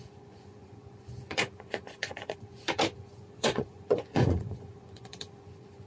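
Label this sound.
makeup compact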